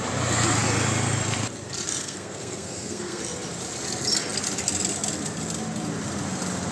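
Street traffic noise with a motor vehicle's engine running, loudest for about a second shortly after the start.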